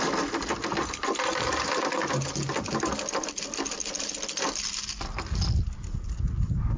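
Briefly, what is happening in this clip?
Fishing reel being cranked to retrieve a lure, a fast whirring clicking in two long stretches.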